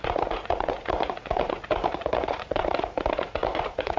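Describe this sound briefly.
Gunfire from a film gunfight.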